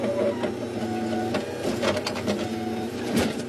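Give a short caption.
Backhoe's diesel engine running steadily, heard from inside the cab, its pitch dipping slightly now and then under hydraulic load, with scattered clanks and knocks as the bucket digs.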